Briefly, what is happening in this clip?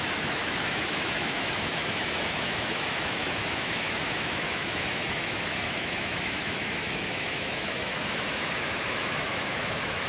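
Mountain river rushing over boulders in whitewater rapids: a steady, unbroken roar of moving water.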